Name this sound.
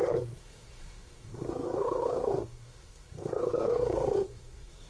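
cat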